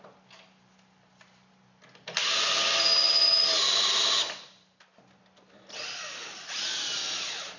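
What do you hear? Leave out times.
Cordless drill/driver with a 7/16-inch socket driving crate bolts into a plywood panel.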